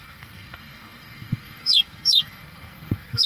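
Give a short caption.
Young chicks peeping: high calls, each falling in pitch, coming in quick runs of two or three and repeated over and over.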